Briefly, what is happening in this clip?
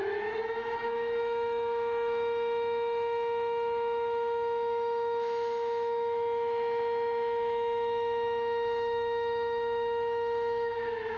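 Fire siren sounding a slow wail.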